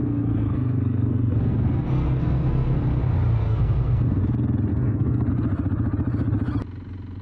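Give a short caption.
ATV engine running steadily under way, heard close up from the quad bike itself.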